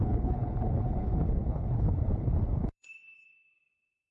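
Motorcycle under way, its engine running steadily with wind rumble on the microphone; it cuts off sharply about three seconds in. A single bell-like ding follows, ringing and fading away.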